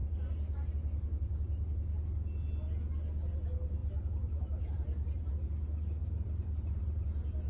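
Steady low drone of a passenger ferry's engines heard from its deck, with a fast, even throb.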